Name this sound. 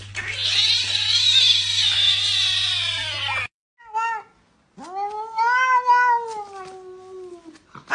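cat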